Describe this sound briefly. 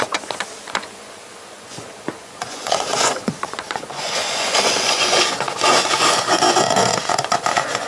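Hands handling a metal-and-plastic action figure on its display stand: a scatter of small clicks and taps from its joints and parts, with stretches of scraping and rustling handling noise.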